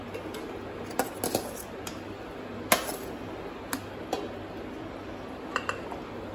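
Metal spatula and ladle clinking and scraping against steel bowls as cooked basmati rice is scooped and spread into a metal pot: a scattered string of sharp clinks, the loudest about two and a half seconds in, over a low steady hum.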